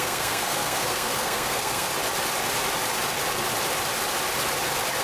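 Man-made garden waterfall: a thin column of water falling from a concrete ledge and splashing steadily into a pool below.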